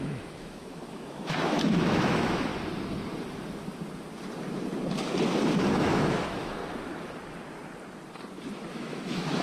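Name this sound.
sea waves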